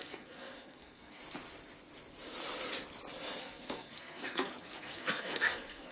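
An adult dog playing roughly with 9-week-old puppies: quick, irregular snuffling and wheezy breaths with small high whimpers, louder from about two seconds in.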